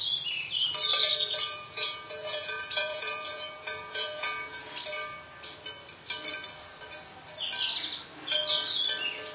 Cowbell, crickets, and birds calling. Matched Stereo Pair (Clippy XLR, by FEL Communications Ltd) into Sound Devices Mixpre-3. Recorded at Mudá (Palencia province, north Spain).